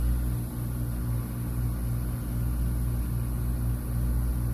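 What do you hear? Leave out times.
Hot air rework station blowing, a steady low hum with light air noise, as it heats a tiny component loose from a phone logic board.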